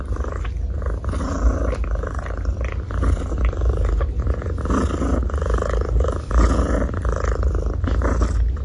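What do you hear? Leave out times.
Domestic tabby cat purring loudly and without a break as it is stroked on the head, a steady low rumble close to the microphone.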